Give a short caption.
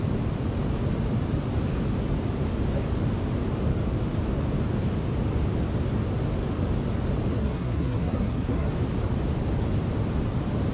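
A waterfall's steady, loud rush of falling water, an even, unbroken noise.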